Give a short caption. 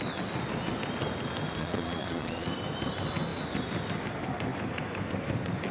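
Rapid, even hoofbeats of a Colombian Paso Fino mare moving in the trocha gait on the show track, over a steady background hum, with thin high tones wavering above.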